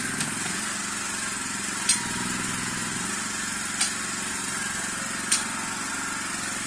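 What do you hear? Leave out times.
Komatsu PC01 micro excavator's small engine running steadily while its boom and bucket are worked.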